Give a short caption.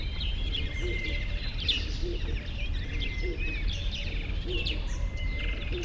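Many small birds chirping and calling continuously over a steady low rumble.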